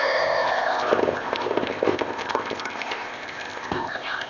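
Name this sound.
fireworks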